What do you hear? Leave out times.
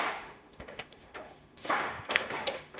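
Eating sounds.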